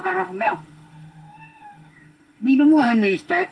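A man speaking in Pidgin, with about a second and a half of pause in the middle. During the pause a faint wavering thin tone is heard in the background.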